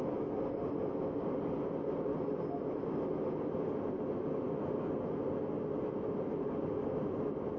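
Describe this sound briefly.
Running noise inside a JR Hokkaido 731 series electric train's motor car under way at steady speed: rolling wheel and track noise under a steady layered hum from the traction motors and Hitachi IGBT inverter.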